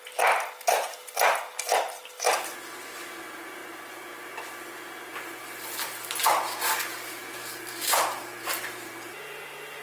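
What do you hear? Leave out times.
Kitchen knife chopping vegetables on a bamboo cutting board.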